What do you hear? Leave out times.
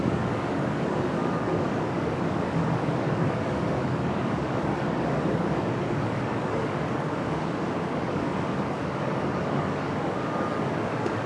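Jet airliner engines heard from afar, a steady rushing noise with no distinct events.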